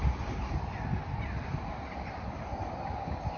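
Crows cawing faintly in the distance a few times in the middle, over a low, steady rumble.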